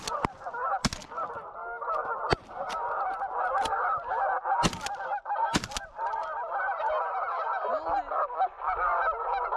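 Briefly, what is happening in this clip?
A large flock of geese honking continuously, many calls overlapping.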